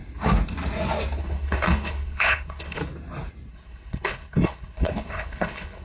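Handling noise as a piano accordion is lifted and strapped on: a string of knocks and clunks with some rustling, the loudest clunk about two and a half seconds in.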